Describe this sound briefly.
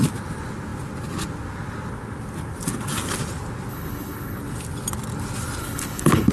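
Rusty metal parts clinking and rattling as hands rummage through a cardboard box of old parts. A few light clicks come first.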